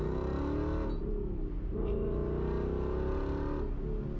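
Mustang GT's 5.0 V8, boosted by an ESS G2 centrifugal supercharger, heard from inside the cabin under hard acceleration: the revs build, break off about a second in, build again and break off near the end, as it pulls through gears.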